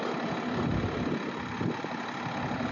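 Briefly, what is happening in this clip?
International DT466E diesel engine of a 2000 International 4900 dump truck idling while the raised dump bed is lowered.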